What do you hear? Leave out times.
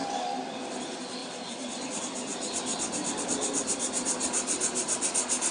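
Pink coloured pencil scratching back and forth on paper while colouring in a small area.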